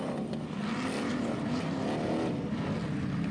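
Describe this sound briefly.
Ultra4 off-road racing buggies' engines revving hard as they climb over a rock obstacle, the pitch rising and falling again and again.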